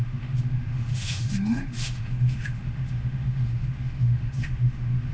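Close-up crunching of crispy chicharon bulaklak (deep-fried pork intestine) being chewed: a handful of short crisp crunches, over a steady low hum, with a brief rising 'mm' about one and a half seconds in.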